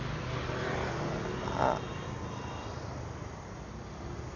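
Road traffic going by: a passing vehicle's engine and tyres grow louder over the first two seconds, with a short louder moment near two seconds in, then fade to a steady low hum of traffic.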